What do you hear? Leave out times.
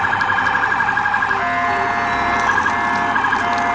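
Police siren sounding in a fast warble.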